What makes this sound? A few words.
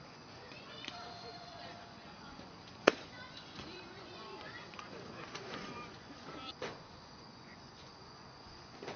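baseball bat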